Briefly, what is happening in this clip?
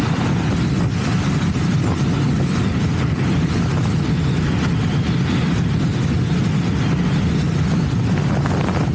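Steady low rumble of wind buffeting the microphone, with road noise, while riding an electric unicycle at speed.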